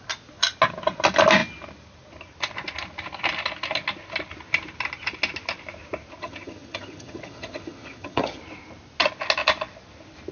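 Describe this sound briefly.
Small irregular clicks and rattles of metal parts being handled while a Stihl MS661 chainsaw's guide bar and chain are fitted by hand. It ends with a sharp metallic clink that rings briefly.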